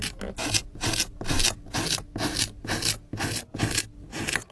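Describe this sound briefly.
Kinetic sand being cut and scraped.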